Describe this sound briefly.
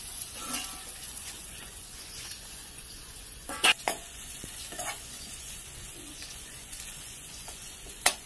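Eggs frying and being scrambled in hot oil in a steel wok.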